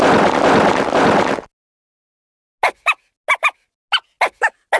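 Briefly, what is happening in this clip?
Animal calls in two parts.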